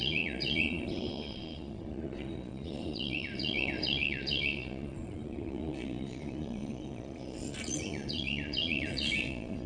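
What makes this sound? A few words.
songbird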